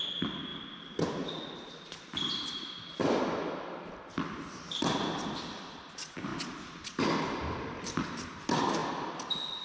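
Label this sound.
tennis ball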